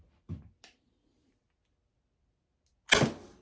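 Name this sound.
CO2 launcher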